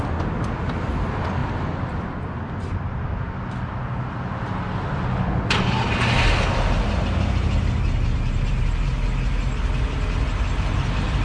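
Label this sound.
siren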